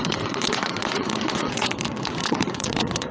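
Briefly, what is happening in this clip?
Wood fire crackling and popping steadily, with a marmot carcass held in the flames to burn off its fur.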